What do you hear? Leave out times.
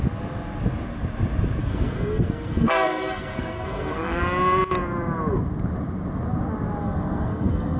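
TasRail TR-class diesel-electric freight locomotives approaching and passing.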